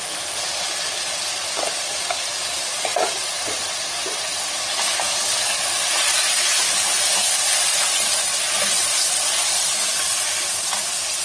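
Mutton pieces and ground spice masala sizzling in hot oil in an aluminium pressure cooker, stirred with a wooden spoon while the masala is fried into the meat. The sizzle is steady and grows louder in the second half, with a few spoon knocks against the pot; the sharpest is about three seconds in.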